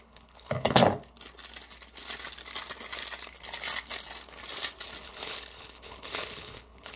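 Crinkly plastic packaging rustling and crackling as it is handled and torn open, with a dull bump about half a second in.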